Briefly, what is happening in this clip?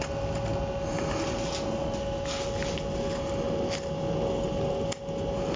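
Small parts of a motorcycle's in-tank fuel pump assembly being handled and fitted together by hand, making scattered light clicks and rubbing, over a steady mechanical hum.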